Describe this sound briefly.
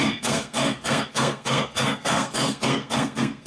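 Wooden meat mallet pounding a pork fillet wrapped in cling film on a plastic chopping board to flatten it.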